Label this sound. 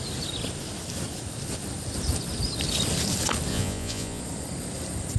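handling noise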